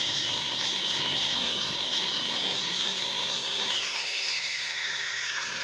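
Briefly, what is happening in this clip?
Electric wall chaser cutting a groove into a concrete block wall: a loud, steady high motor whine over the grinding of the blade in the block.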